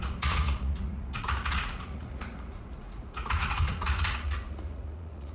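Computer keyboard typing in a few short bursts of keystrokes, with a low steady hum underneath.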